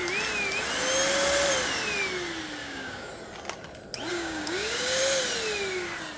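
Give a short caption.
Bissell 3-in-1 Turbo stick vacuum running with a steady motor whine.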